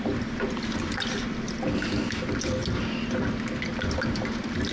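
A utensil stirring salted water in a pot to dissolve the salt: irregular small clicks and scrapes against the pot with light sloshing of the water.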